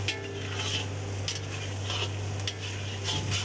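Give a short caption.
A long metal ladle stirring and scraping chicken liver pieces around an iron kadai, with clinks of metal on metal over the sizzle of frying, under a steady low hum.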